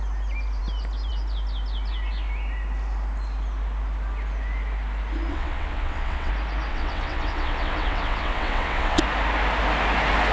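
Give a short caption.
Small birds singing and calling repeatedly over a steady low hum.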